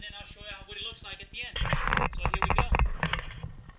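Camera being handled and moved: a loud burst of knocking, bumping and rustling on the microphone lasting about two seconds, starting near the middle.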